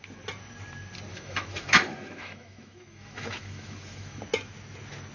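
A few sharp metal clanks of a stainless steel pot and steamer being handled on a stove, the loudest about one and a half seconds in.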